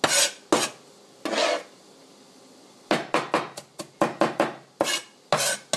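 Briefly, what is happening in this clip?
Chinese cleaver chopping green onions, ginger and garlic together on a plastic cutting board.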